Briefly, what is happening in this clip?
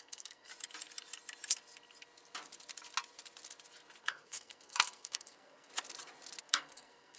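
Scattered small clicks and taps of hand work on an RV entry door.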